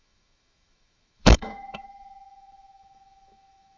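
A single shotgun shot, a sharp loud report about one and a half seconds in, fired at a flying pigeon, followed by a faint click and a steady high tone that rings on for about three seconds.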